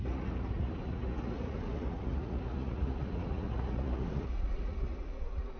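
Wind rushing over the camera microphone and tyre noise from a mountain e-bike rolling fast along a wet lane. Near the end the rush eases and a steady whine comes in.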